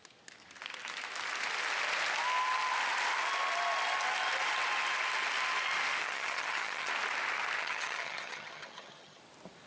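Theatre audience applauding: a few scattered claps, then a full round of applause that swells about half a second in and fades away near the end.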